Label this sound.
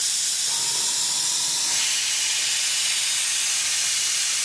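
coolant spray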